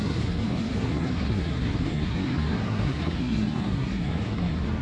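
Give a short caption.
The Fountain 47 powerboat's three 1350-hp engines run steadily at high speed in a deep, even drone. Wind and water rush over the microphone.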